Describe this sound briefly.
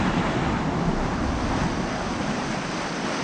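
Rough sea washing against a rocky shore: a steady rush of surf, with wind rumbling on the microphone.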